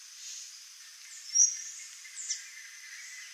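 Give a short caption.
Songbirds chirping.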